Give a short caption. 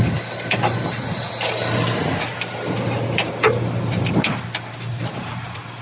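Scattered sharp clicks and clinks, about a dozen, from the springs and small hardware of a Ford F-150 tailgate Flex Step being worked out by hand, over a steady low hum.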